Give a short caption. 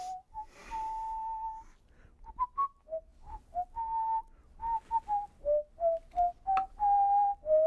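A person whistling a slow, wandering tune, one clear note at a time with some notes held longer.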